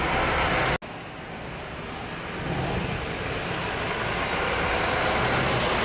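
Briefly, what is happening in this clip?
Volvo city buses running and driving past in street traffic, with engine and tyre noise.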